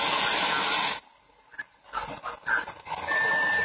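Handheld butane torch burning with a steady hiss as it heats a dab rig's nail. The hiss stops a little over a second in, then comes back in short bursts and a steady stretch, with a thin high whistle near the end.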